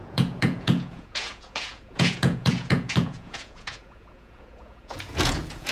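Knuckles knocking on a wooden apartment front door: several quick groups of sharp raps over about three and a half seconds. Near the end comes one heavier, deeper thump as the door is pulled open.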